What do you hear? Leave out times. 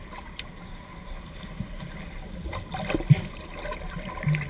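Underwater sound heard through a camera's waterproof housing: a steady low rumble of moving water with scattered sharp clicks and knocks.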